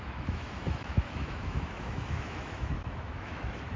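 Small waves washing onto a sandy beach, with wind buffeting the microphone in irregular low gusts.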